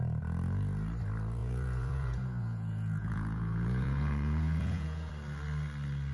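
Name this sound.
pit bike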